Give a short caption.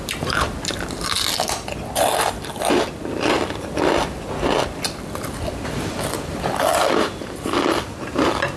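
Crisp fried pork cracklings bitten and chewed close to the microphone.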